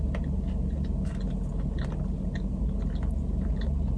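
A person chewing a mouthful of a small soft-bun burger slider, with scattered small wet mouth clicks, over a steady low hum.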